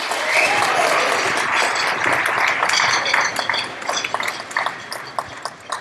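Audience clapping after a school band piece, loud at once and thinning out, with a voice or two calling out near the start; it cuts off abruptly about five and a half seconds in.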